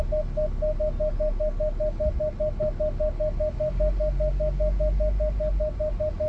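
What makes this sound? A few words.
parking sensor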